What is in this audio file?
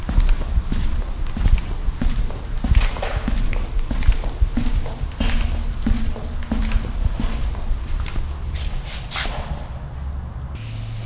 Footsteps sand and marble
Footsteps in ground exterior and marble in interior.
footsteps, walking, walk, crunch, steps, gravel, footstep, step, interior, pasos, foley, grava, arena, tierra, sand, feet, marmol, foot